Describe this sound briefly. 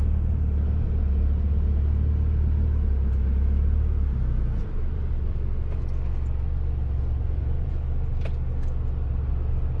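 A four-wheel-drive ute's engine and tyres heard from inside the cabin, driving steadily along a soft sand track.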